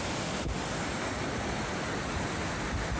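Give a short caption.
Ocean surf washing onto a sandy beach, a steady hiss of breaking waves, with a few brief low thumps.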